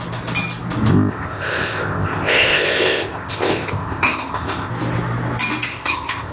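Chopsticks clinking and tapping against ceramic bowls and a metal serving tray as two people eat ramen, with a few seconds of noisy noodle slurping about two and a half seconds in.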